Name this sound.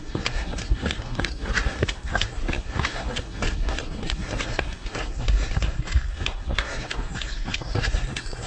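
footsteps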